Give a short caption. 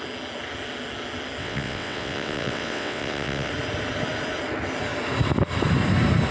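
Wind rushing over the camera's microphone as a mountain bike descends at speed on a gravel track, with the tyres crunching and the bike rattling over the stones.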